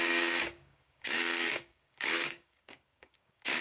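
DeWalt DCF870 hydraulic (oil-pulse) impact driver run at speed 2 to back a screw out of a log, in four short bursts of about half a second each, the last near the end.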